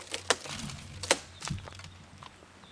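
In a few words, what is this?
wood snapping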